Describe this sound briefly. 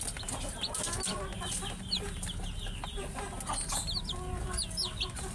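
A group of baby chicks peeping continuously, many short, high, falling cheeps overlapping one another, with occasional sharp clicks.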